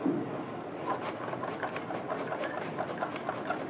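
Homemade lung-powered reciprocating air engine running: the ball piston in its plastic fluorescent-light-cover cylinder and the pencil crank rod clatter in a quick rhythm, about three or four clicks a second, as breath is pushed and drawn through the mouthpiece.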